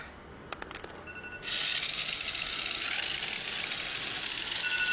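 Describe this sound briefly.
Homemade chain-reaction contraption of wooden ramps and levers running.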